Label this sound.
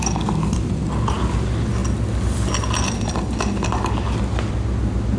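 zipper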